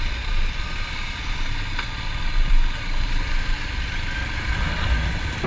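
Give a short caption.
Motorcycle engine running at low speed over a rough gravel road, a steady low rumble heard from the rider's own bike.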